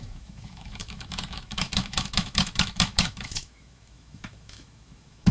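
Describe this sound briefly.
Rapid clicking and tapping of a small screwdriver working screws out of a laptop's plastic bottom case, with single sharp clicks between two longer runs of quick clicks.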